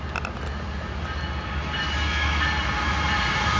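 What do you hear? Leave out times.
Approaching CSX ES44AH diesel locomotive, its GE GEVO V12 engine a steady low rumble that grows slowly louder.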